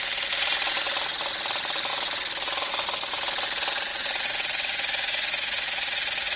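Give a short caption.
Air-driven pump of an 8-ton air/hydraulic long-ram jack running steadily with a hiss of air and a rattle as it pushes a shop crane's boom up. The rattle is put down to loose mounting bolts on the ram, which tightening should reduce.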